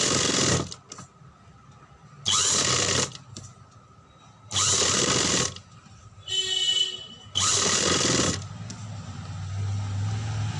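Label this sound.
sewing machine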